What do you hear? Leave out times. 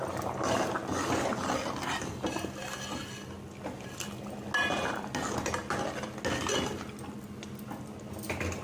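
Pot of white chickpea curry boiling with a steady bubbling, while a steel ladle stirs and knocks against the metal pot.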